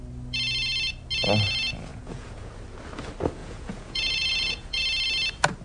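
Telephone ringing in a double-ring pattern: two pairs of short trilling rings about three and a half seconds apart. A few sharp clicks and a brief rustle come after the second pair.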